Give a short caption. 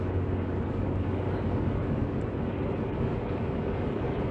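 Car engine and tyre–road noise heard from inside the cabin while accelerating up to motorway speed.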